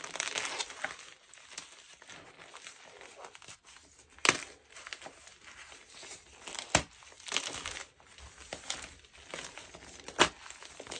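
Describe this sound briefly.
Gym chalk and cornstarch being crushed and crumbled: an uneven run of powdery crunches with a few sharp snaps.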